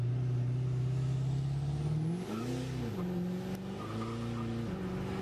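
Ford 6.7 Powerstroke V8 turbo diesel with a 66 mm turbo, heard from inside the cab during a brake-boosted launch. The engine holds a steady note, then about two seconds in its pitch climbs and falls as the tires spin, before it settles on a higher steady note. A high turbo whistle rises over it.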